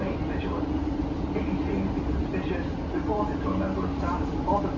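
Cabin noise inside a Class 150 Sprinter diesel multiple unit running at speed: the underfloor diesel engine's steady drone, which grows stronger about a second in, over the rumble of wheels on rail. Passengers are talking indistinctly in the background.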